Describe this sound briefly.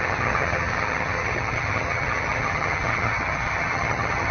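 Ford Flex's 3.5-liter V6 idling: a steady, unchanging hum under an even hiss.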